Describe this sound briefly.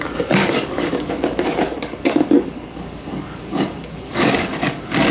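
Utility knife slicing and scraping through the packing tape on a cardboard box, with scattered clicks and knocks of the box and knife on a stone countertop. The blade is worn ragged.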